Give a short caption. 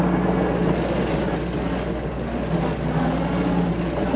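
GAZ-21 Volga car engines running hard and revving, the pitch rising and falling, with abrupt changes where the sound track cuts between shots. A steady low hum runs underneath.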